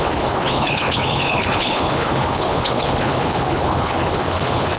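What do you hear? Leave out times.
Small songbirds at feeders calling.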